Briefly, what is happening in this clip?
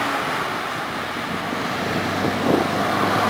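Scania 143M 420 truck's V8 diesel pulling away and accelerating, its engine note shifting in steps a few times as it goes through the gears, over steady road and traffic noise.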